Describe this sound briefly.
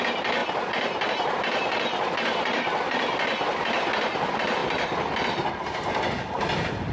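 An Indian Railways express of LHB coaches, hauled by an electric locomotive, passing close by at speed: a loud rush with a rapid, regular clickety-clack of wheels over rail joints.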